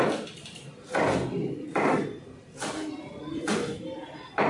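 A chef's knife chopping on a plastic cutting board: about five separate, unhurried knocks, each trailing off with a short ring.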